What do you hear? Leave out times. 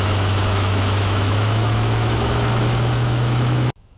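Bass boat's outboard motor running with the boat under way, its drone mixed with a loud rushing noise.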